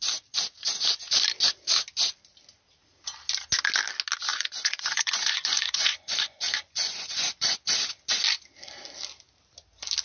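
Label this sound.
scraping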